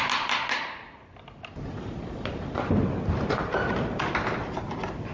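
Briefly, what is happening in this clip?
Clinks, taps and knocks of metal parts and tools being handled while a small chainsaw is taken apart for cleaning.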